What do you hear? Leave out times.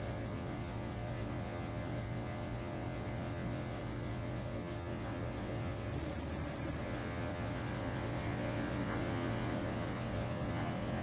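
Cicadas shrilling loudly in a steady, high-pitched drone.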